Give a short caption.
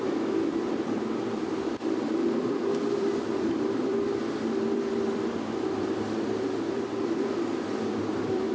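Twin outboard engines running steadily at high trolling speed, a constant hum with a few held tones over the rush of the wake.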